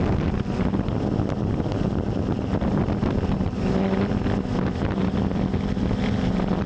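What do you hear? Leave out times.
DJI Phantom 2 quadcopter's four electric motors and propellers buzzing in flight, recorded close up from the camera slung beneath it.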